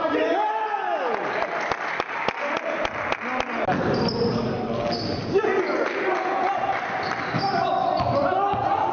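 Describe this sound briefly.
A basketball dribbled on a hardwood gym floor, with players' voices and shouts echoing in a large hall.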